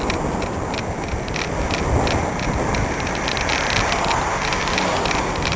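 Wind buffeting a bicycle-mounted camera, with tyre noise on asphalt and light, irregular clicks and rattles from the bike while riding. A short horn toot starts right at the end.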